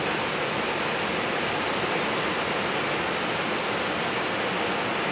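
River floodwater rushing through the open spillway gates of a lock and dam, a steady, even rush of churning water with no letup.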